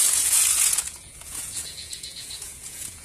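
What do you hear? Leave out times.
Plastic packaging being torn open and handled.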